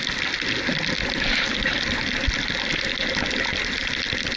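Underwater ambience picked up by a submerged camera on a reef: a steady hiss of water, full of fast little crackling clicks. A few duller knocks come near the middle.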